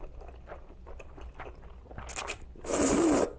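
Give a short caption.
A person slurping chewy jjolmyeon noodles from spicy broth.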